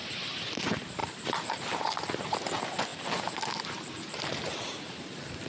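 Footsteps crunching on dry grass and twigs: a sharp snap about half a second in, then a scatter of crackles for about three seconds.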